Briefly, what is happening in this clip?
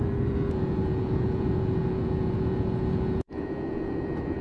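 Cabin noise of a jet airliner heard from a window seat beside the wing engine: a steady drone of engine and rushing air.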